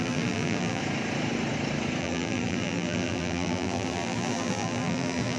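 Steady road traffic noise from cars and motorcycles driving slowly past close by, with engines running. No single event stands out.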